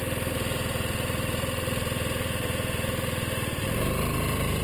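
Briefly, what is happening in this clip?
Yamaha Riva scooter engine running under load while riding a dirt trail.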